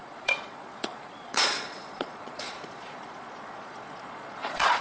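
Sharp cracks of a composite slowpitch softball bat, a new Bass Pinky, striking the ball. There are two loud hits, about half a second in and near the end, with a few smaller knocks and a ringing clatter between them.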